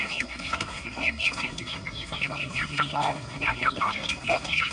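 Young chickens peeping: a steady stream of short, high calls, each falling in pitch, several a second.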